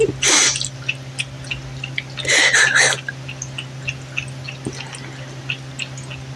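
A cat lapping water from an electric pet drinking fountain, its tongue making faint quick ticks over the pump's steady low hum. A sharp splashy burst comes about half a second in, and a quick run of three louder ones near the middle.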